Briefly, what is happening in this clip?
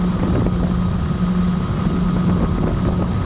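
The electric motors and propellers of a twin-motor MyTwinDream FPV model plane running steadily in flight, heard from the onboard camera: a loud low hum with a faint whine above it and a rushing noise.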